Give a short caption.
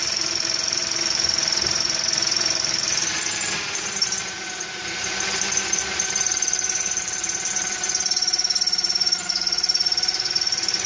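Corded electric drill driving a homemade wood lathe, running steadily with a high whine whose pitch wavers.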